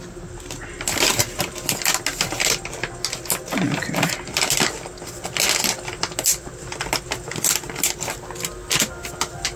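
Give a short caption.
Irregular light clicks, taps and some crinkling from tea things being handled on a table, with a few sharper knocks.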